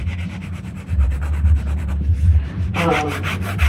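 Pencil sketching on a journal page: a run of quick, even strokes scratching across the paper.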